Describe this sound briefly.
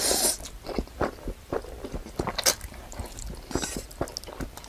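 Slurping and wet chewing of black-bean-sauce noodles, with many small mouth smacks.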